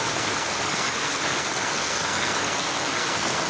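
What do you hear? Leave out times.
Heavy monsoon rain pouring steadily.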